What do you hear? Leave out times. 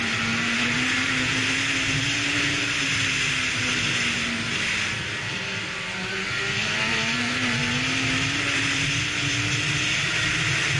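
Snowmobile engine running at speed, its pitch rising and falling several times as the throttle opens and eases, over a steady hiss.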